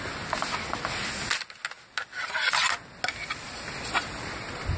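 Hard plastic case of a Casio fx-300ES Plus calculator clicking and rubbing as it is handled and pried at. There is one sharp snap about one and a half seconds in, a quick run of smaller clicks near three seconds, and scattered light clicks between.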